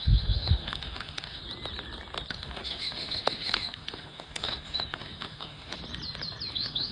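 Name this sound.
rain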